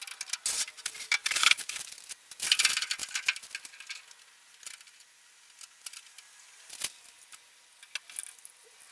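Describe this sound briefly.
Quick clusters of clicks, clinks and rattles of nuts, bolts, washers and a wrench against the sheet-metal panels of a blast cabinet being bolted together, sped up.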